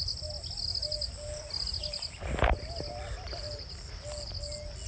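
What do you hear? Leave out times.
Insects chirping in a steady, pulsing chorus.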